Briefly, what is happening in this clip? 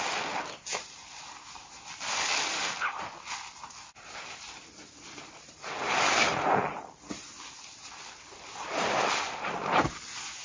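Sponges full of thick soap lather squeezed by gloved hands.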